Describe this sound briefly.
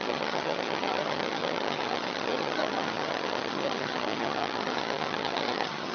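Steady rushing of river rapids far below in a gorge.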